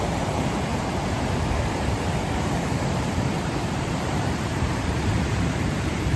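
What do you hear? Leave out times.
Ocean surf washing up a cobblestone beach, with wind on the microphone.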